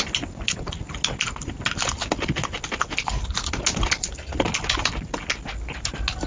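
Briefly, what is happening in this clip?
A person chewing and biting into chicken legs in sauce, with many short, sharp smacking clicks of mouth and lips.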